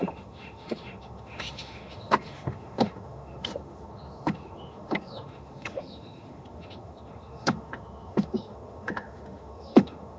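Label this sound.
rowboat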